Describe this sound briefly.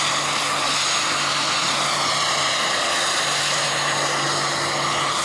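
Jakadofsky Pro X kerosene turbine and 4.5 m main rotor of a 1:2.6-scale SA-315B Lama model helicopter in a low hover: a steady high turbine whine over the rush of the rotor blades. The tone shifts slowly as the helicopter moves.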